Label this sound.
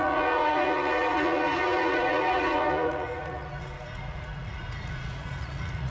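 train horn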